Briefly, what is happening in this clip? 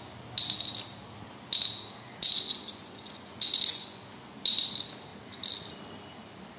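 A bottle cap being knocked and dropped against a hard surface by a parrot at play.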